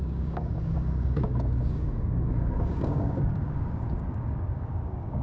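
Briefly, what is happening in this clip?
An engine's steady low rumble, with a few light clicks and taps over it.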